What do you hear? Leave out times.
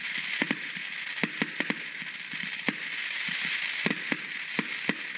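Aerial fireworks bursting.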